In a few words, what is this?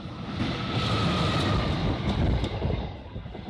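train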